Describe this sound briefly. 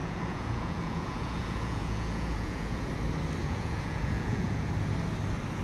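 Steady city road traffic, with cars, a van and a small truck driving past on the roundabout.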